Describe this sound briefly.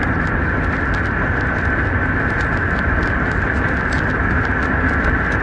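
Puppy suckling at its mother's teats: soft, irregular clicking and smacking over a steady high-pitched background hum.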